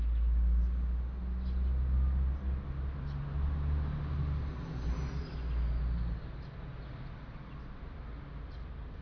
大武漁港環港路, Dawu Township - Beside the fishing port
Beside the fishing port, birds sound, Traffic sound
Binaural recordings, Sony PCM D100+ Soundman OKM II